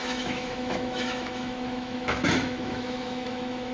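A steady electrical hum, with a single sharp clunk about two and a half seconds in.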